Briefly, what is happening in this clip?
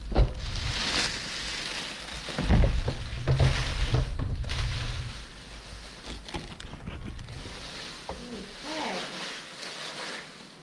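Thin plastic bag crinkling and rustling as it is pulled off a stainless steel electric pressure cooker, with a few dull thumps.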